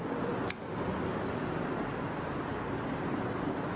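Steady rushing background noise with a faint underlying hum, and a single short click a little under a second in.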